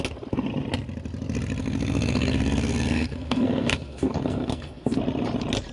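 Honda bagger motorcycle's engine being revved through its exhaust. Its pitch climbs for about a second from two seconds in, then drops back, with sharp cracks from the exhaust throughout.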